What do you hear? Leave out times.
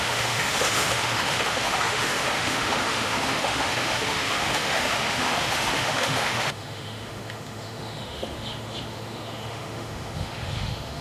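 Shallow stream water splashing and rushing as a person wades through it, a steady noisy wash with many small splashes.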